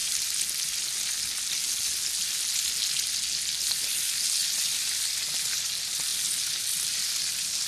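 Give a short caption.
Diced bacon and chopped onion frying in a cast-iron skillet over a campfire: a steady sizzling hiss.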